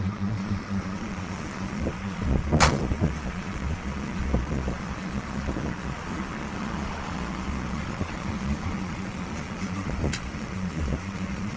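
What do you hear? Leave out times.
ZIL-131 army truck's V8 petrol engine idling steadily.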